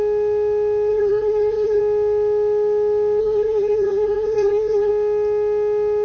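A steady single-pitch tone with fainter overtones, coming from the Uniden 2020 transceiver's loudspeaker. It is the signal generator's test signal being received while the RF preamp is aligned.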